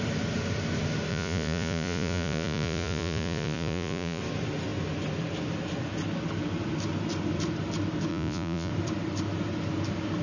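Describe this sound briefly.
Food sizzling in a pan as it is stir-fried, with a spatula clicking against the pan.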